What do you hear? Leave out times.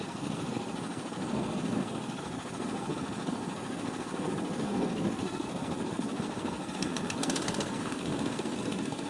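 Engine of a Burlak M2 tracked motorized towing unit running under load as it is worked free of deep snow, its revs rising and falling, with some rattling.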